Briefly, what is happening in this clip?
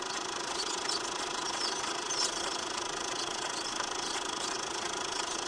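A steady hiss with a faint even hum and scattered light clicks, unchanging throughout.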